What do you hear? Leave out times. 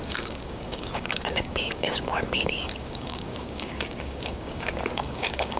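Close-miked eating: biting into and chewing a cheeseburger and fries.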